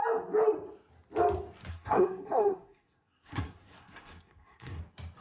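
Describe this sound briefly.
Great Pyrenees barking in short bunches during play.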